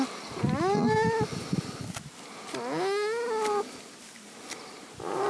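Alpaca humming: about four rising, questioning hums, a short one at the start, two longer ones in the middle and a short one near the end.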